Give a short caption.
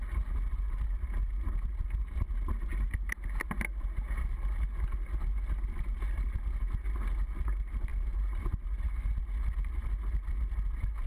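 Mountain bike riding over a dirt forest trail, heard through a handlebar-mounted camera's waterproof housing: a steady, muffled rumble of tyre and trail vibration.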